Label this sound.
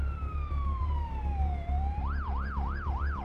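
siren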